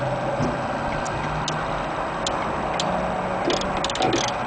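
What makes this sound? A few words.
wall clock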